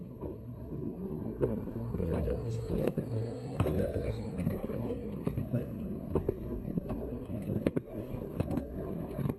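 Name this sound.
tram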